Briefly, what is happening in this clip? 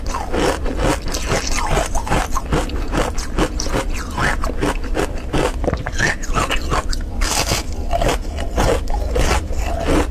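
Close-miked crunching and chewing of matcha-powder-coated ice, a dense run of rapid, irregular crunches.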